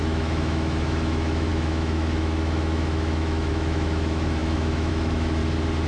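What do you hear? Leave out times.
Single piston engine and propeller of a Robin DR221 light aircraft running steadily at climb power just after takeoff: a loud, even drone that does not change in pitch or level.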